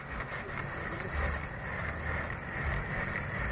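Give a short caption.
Wind buffeting the camera microphone in uneven low gusts, over a steady faint hiss.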